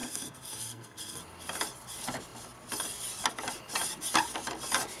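Midwest Industries free-float handguard being turned by hand to unscrew it from the barrel nut's fine threads: a faint rubbing scrape with many small, irregular clicks.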